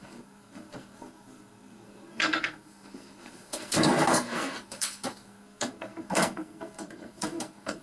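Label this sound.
cordless screwdriver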